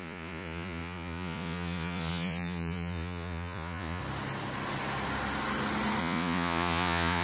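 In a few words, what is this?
bus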